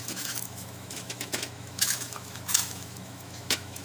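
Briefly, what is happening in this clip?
Hands handling folded sambusa pastries and setting them down on a glass plate: scattered light taps, clicks and rustles, over a steady low hum.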